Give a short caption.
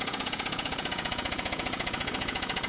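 Pneumatic air hammer firing a rapid, steady stream of blows against a sheet-metal strip, a loud metallic rattle.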